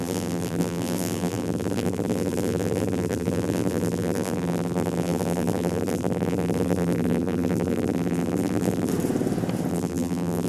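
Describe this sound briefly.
A steady low mechanical hum of several pitches running throughout.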